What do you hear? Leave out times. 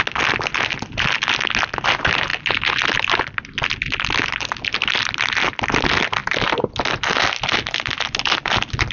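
Clear plastic packaging crinkling and crackling as it is handled and unwrapped, with scattered clicks and small knocks.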